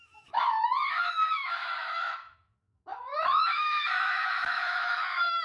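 A dog letting out two long, high-pitched screaming cries, each rising in pitch at the start and held for two to three seconds, with a short silent break between them.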